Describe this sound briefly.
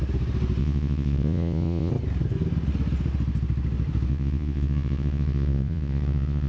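Motorcycle engine running while riding, its revs rising and falling again and again as it speeds up and eases off.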